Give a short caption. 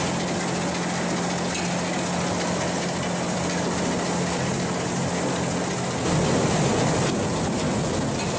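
Pineapple processing-line machinery running: a steady clattering din of conveyors and rollers carrying pineapples.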